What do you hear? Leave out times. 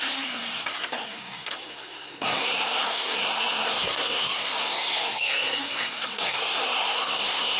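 Electric compound miter saw cutting hardwood strips to length, over and over.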